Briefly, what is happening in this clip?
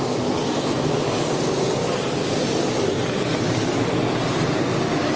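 Dirt-track street stock race cars' V8 engines running hard at racing speed. Several engines overlap in a loud, steady drone that holds level throughout.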